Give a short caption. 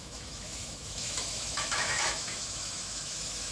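Kitchen tap running into a steel sink while dishes are washed by hand, with clinks of plates and metal bowls knocking together.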